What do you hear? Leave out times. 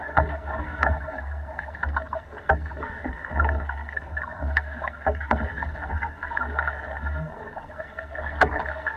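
Water sloshing and splashing against the hull of a small rowboat under way on choppy water, rising and falling in irregular surges, with frequent small knocks and a low rumble throughout.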